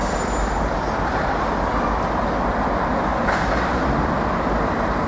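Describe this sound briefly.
A CrossCountry Voyager diesel multiple unit running through the station with a steady engine note. After a brief dropout, a South West Trains Class 444 electric multiple unit rumbles in over the pointwork, wheels clicking on the rails.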